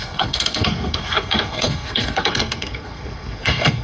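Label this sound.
torque wrench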